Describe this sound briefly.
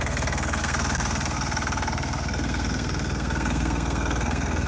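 Sears garden tractor's 6 hp single-cylinder diesel engine running steadily under load while plowing snow, with a few sharp knocks along the way.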